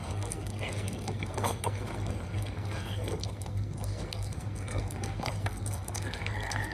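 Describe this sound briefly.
Kitten chewing wet cat food and dry kibble: faint, irregular crunches and clicks.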